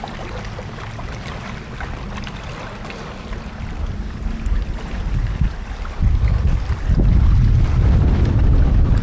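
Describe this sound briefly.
Wind buffeting the microphone.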